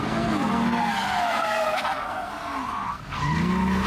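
Car engine revving hard with tyres squealing as the car is driven past at speed; the engine note falls over the first couple of seconds, then climbs again near the end.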